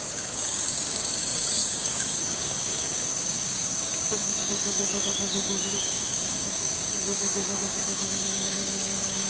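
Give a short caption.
Forest insects calling in a steady high-pitched chorus.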